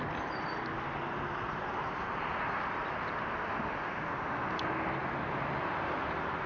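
Airbus A340-600's four Rolls-Royce Trent 500 jet engines on final approach: a steady jet noise that grows louder near the end as the airliner closes in.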